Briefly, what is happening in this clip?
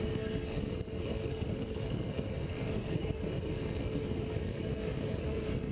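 Motorcycle cruising at steady highway speed: the engine holds one constant note under heavy wind and road rush.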